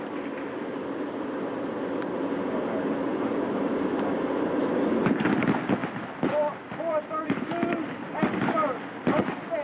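Indistinct voices of soldiers over a rough, crackling background noise, with broken bits of talk from about halfway through. Near the end a loud, drawn-out shouted call rings out.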